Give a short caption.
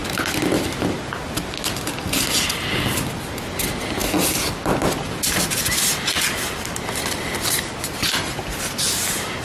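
A sheet of white origami paper rustling and crackling as hands fold and crease it, with many short, irregular, crisp creasing swipes.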